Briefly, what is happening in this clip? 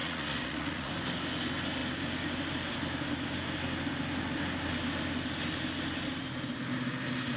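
Claas Jaguar 950 self-propelled forage harvester chopping maize. Its engine runs steadily under load over a rushing noise from the chopper and spout, with a hauling tractor running alongside.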